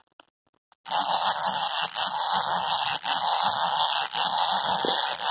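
Clockwork mechanism of a vintage white-knob mummy wind-up toy whirring as it walks. The buzz starts about half a second in, runs steadily and dips briefly about once a second.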